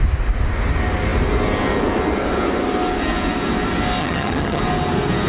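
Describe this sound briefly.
Airbus A340's four turbofan engines at take-off power as the airliner climbs out low overhead. A loud, steady rushing jet noise.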